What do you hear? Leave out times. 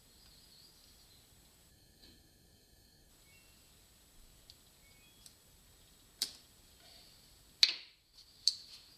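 Small metal clicks and taps as a piston compression ring is spread with pliers and worked onto an aluminium piston.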